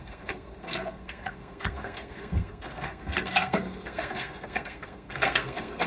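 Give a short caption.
Hands working the thin sheet-metal housing of an exhaust fan loose: irregular clicks, scrapes and light rattles of metal.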